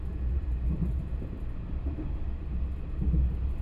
Shulin District - Chu-Kuang Express
from Yingge Station to Shulin Station, Zoom H4n + Soundman OKM II
11 September 2013, 12:54